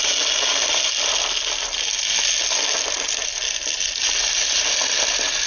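Espresso machine hissing steadily, a rushing, noisy sound with no distinct strokes or tones.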